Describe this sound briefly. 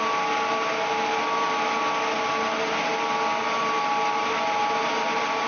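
Electric pump motors in a plant room running steadily: a constant hum and whine made of several fixed tones over a steady rushing noise, with no change in speed.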